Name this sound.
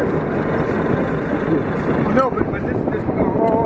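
engine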